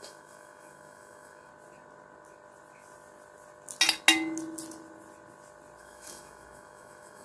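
Low background in a small room, then about three and a half seconds in two sharp metallic clinks, the second ringing on and fading over about a second, as of a utensil striking steel kitchenware.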